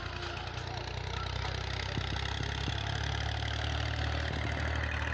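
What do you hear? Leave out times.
A small farm tractor's diesel engine running steadily under load as it pulls a tillage implement through the soil.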